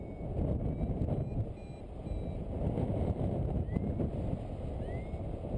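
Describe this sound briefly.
Wind rushing over the microphone of a paraglider in flight, swelling and easing, with a variometer's short high beeps in runs underneath: the beeping of a glider climbing as it circles in a thermal.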